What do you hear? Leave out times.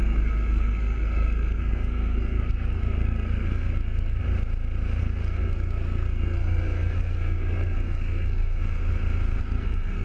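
BMW motorcycle engine running under way, heard from a camera mounted on the bike, with heavy wind rumble on the microphone.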